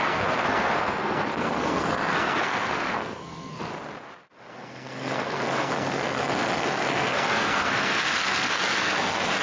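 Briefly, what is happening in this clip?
Loud, steady wind rush over the onboard camera of a Skywalker RC plane in flight.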